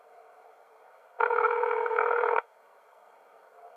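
A single telephone ringing tone heard over the phone line, one steady ring of about a second in the middle, while a call rings through. Faint line hiss otherwise.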